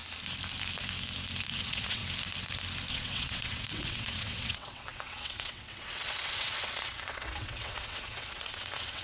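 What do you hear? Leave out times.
Steak sizzling on a hot cast iron grill plate, a steady hiss with frequent sharp pops and spits of fat.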